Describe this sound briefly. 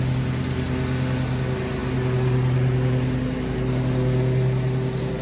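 Ferris walk-behind commercial mower engine running steadily under mowing load.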